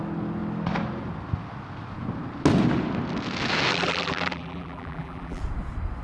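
Aerial firework shell bursting at a distance: one sharp bang about two seconds in, followed by a hissing crackle lasting about a second and a half. A fainter pop comes earlier and faint pops near the end.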